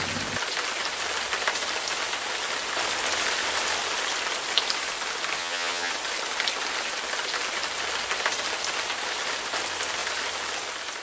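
Steady rain falling, a dense patter of drops with now and then a louder single drop; it fades out near the end.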